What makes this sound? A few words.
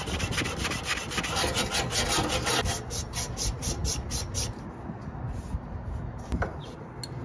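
wire splicing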